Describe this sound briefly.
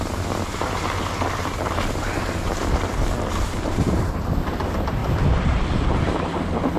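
Wind buffeting the camera microphone while sliding downhill on snow, with the rasp of edges over packed snow.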